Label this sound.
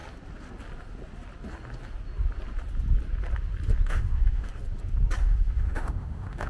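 footsteps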